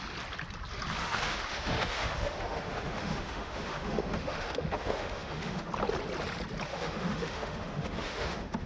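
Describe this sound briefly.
Double-bladed paddle strokes on a sit-on-top fishing kayak.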